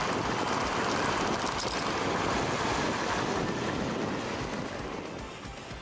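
Wind rushing over the helmet or action-camera microphone while riding a Honda CB400 Super Four, with the bike's inline-four engine and road noise running underneath. The rush eases a little near the end.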